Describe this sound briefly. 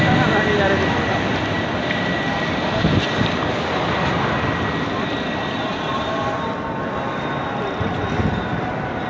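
Steady jet airliner cabin noise.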